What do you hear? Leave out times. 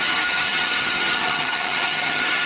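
Rolls-Royce RB211-524GT turbofan on a Boeing 747-400 running steadily at high power during a ground engine run: a loud, even rushing noise with a steady whine over it.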